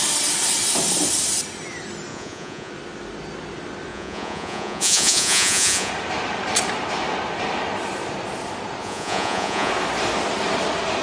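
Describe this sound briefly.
Horizontal CNC drilling machine running a boring cycle into a cabinet panel's edge: the spindle and drill cutting wood starts abruptly with a loud, steady hiss.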